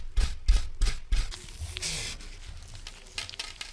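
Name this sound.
steel wool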